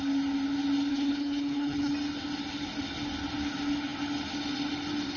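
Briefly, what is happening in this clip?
Rescue helicopter running on the ground with its rotor turning.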